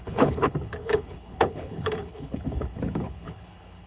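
Plastic interior door trim panel of a 2010 Toyota Tundra being handled and lifted free of the door: a string of light plastic knocks and clicks with rustling, dying down near the end.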